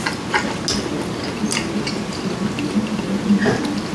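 A person chewing soft food at close range, with several short sharp clicks scattered through.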